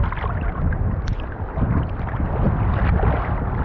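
Shallow sea water sloshing and splashing close around a camera held at the waterline, a dense irregular wash of small splashes over a low rumble, with one sharp click about a second in.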